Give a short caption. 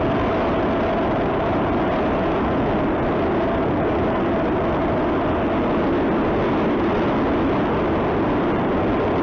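Moscow Metro train running at speed through a tunnel, heard from inside the car: a loud, steady noise of wheels on rails.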